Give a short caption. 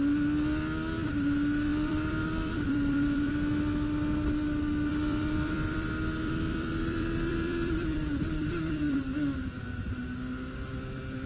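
Formula Atlantic race car's engine at speed, heard from the car itself, rising in pitch under acceleration and dropping sharply at each gear change, easing off and slowing for corners before pulling up through the gears again.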